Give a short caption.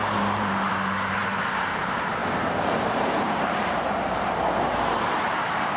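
Road traffic on a busy dual carriageway: a continuous wash of tyre and engine noise that swells and eases as vehicles pass.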